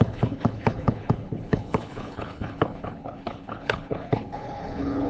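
Rapid, regular clicking, about five a second, that stops about four seconds in, when a steady machine hum takes over.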